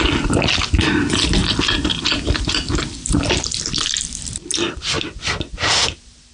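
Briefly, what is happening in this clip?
A person loudly slurping and chewing thick, saucy black bean (jjajang) instant noodles, close to the microphone, in long runs of wet slurps.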